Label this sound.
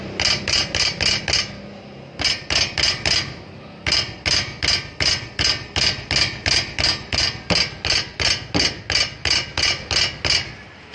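knocking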